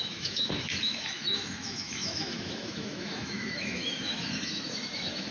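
Songbirds chirping and calling over low, steady outdoor background noise, with a couple of sharp clicks about half a second in.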